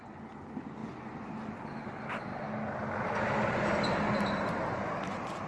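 A semi-truck (a day cab pulling an empty flatbed trailer) drives past. Its engine and tyre noise builds to a peak about three and a half seconds in, then fades.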